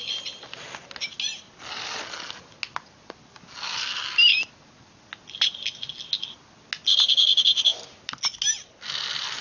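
Bursts of high, rapidly pulsed chirping from a small animal, twice in the second half, between short rustling noises of paper pages being handled.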